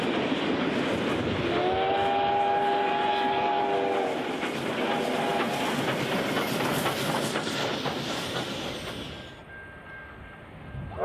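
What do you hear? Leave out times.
Y class 0-6-0 steam locomotive working hard up a steep 1 in 52 grade: rapid, steady chuffing from its exhaust with hiss, and the carriages clattering over the rail joints as the train passes.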